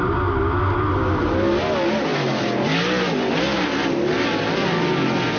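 Dirt late model race car engine running hard, its pitch rising and falling as it goes on and off the throttle. The sound cuts off abruptly near the end.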